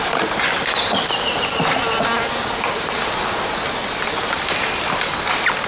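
Fallow buck rubbing its antlers on shrub branches: scattered sharp snaps and rustles of twigs, the strongest about half a second in, over a faint insect buzz.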